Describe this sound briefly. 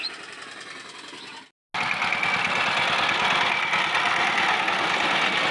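Two-wheel power tiller's single-cylinder diesel engine running steadily under load while tilling, with a rapid even pulse.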